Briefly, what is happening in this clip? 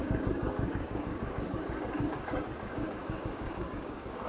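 1951 John Deere Model A's two-cylinder engine running steadily as the tractor is driven, a fast, even beat of exhaust pulses.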